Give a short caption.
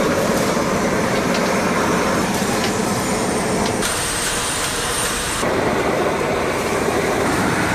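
Aluminium frying pans being scraped and knocked by hand with a wire brush: a quick run of scratches and clicks.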